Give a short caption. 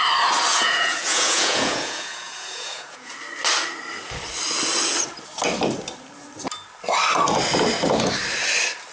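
A wrench scraping, clicking and knocking on metal tub drain piping as a stuck fitting is worked loose.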